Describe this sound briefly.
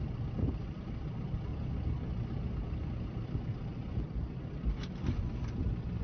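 Tractor diesel engine running steadily, heard from inside the closed cab.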